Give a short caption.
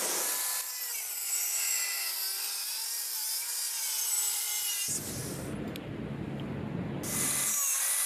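Angle grinder with an abrasive cut-off disc cutting sheet steel.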